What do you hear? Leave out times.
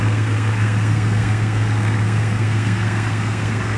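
Rice milling machine running steadily under load: a loud, even low hum from its drive and rollers with a rushing hiss over it.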